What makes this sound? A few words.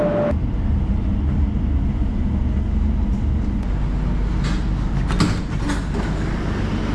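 subway train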